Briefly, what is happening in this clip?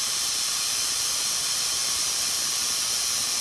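High-voltage open-air spark gap of about 1.5 inches, fed by a 15 kV, 30 mA Tesla-style circuit, arcing continuously. It makes a loud, steady hissing noise, strongest in the high treble.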